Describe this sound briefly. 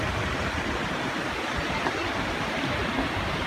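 Steady rushing noise of water churned by fish-pond paddlewheel aerators.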